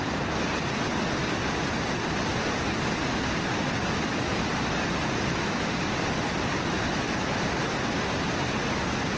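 Brooks River whitewater rushing over and below Brooks Falls: a steady, unbroken rush of falling water.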